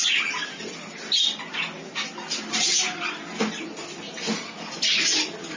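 Several budgerigars chirping and chattering in short, irregular high-pitched calls, loudest at the start, about one and a half seconds in, and again near the end.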